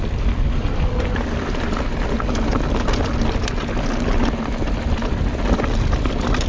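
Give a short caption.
Mountain bike descending a fast dirt flow trail: tyres rolling, with frequent small clicks and rattles from the chain and frame over bumps, under constant wind noise on the camera microphone.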